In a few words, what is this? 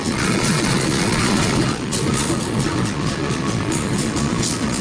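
diesel locomotive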